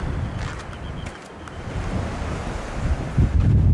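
Wind buffeting the microphone: a low rumble that gusts stronger near the end, over a steady faint hiss.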